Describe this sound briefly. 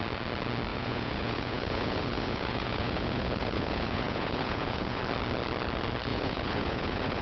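Spark gap fed by a 10 kV transformer firing continuously.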